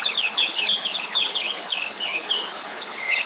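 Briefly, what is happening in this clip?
Loud rushing water with small birds chirping over it.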